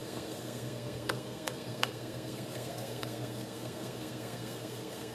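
Steady low background hum, like a running appliance, with a few faint light clicks between about one and three seconds in.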